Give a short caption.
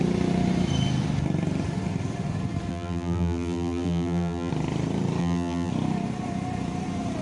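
Street traffic: a steady engine hum, with motor vehicles passing.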